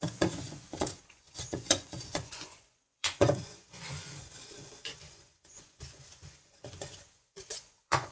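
Kitchen handling noises: a cardboard carton of whipping cream and a plastic shaker cup being picked up and set down on a stainless steel counter. A run of knocks and clicks with rustling between them.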